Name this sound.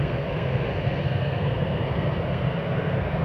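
jet engine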